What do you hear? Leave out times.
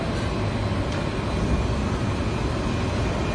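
Steady machine noise of a running extrusion laminating machine: a constant hum and whir from its motors and rollers, with faint steady high whines over it.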